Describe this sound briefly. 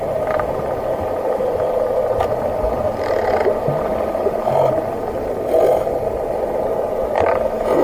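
Muffled underwater sound through an action camera's waterproof housing.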